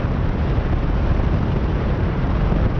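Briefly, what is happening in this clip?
Steady rush of wind buffeting the microphone on a moving motorcycle, with the bike's engine and tyre noise underneath at a constant cruising speed.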